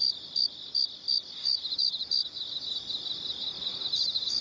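Crickets chirping: a steady high chirring with louder, evenly spaced chirps about three a second.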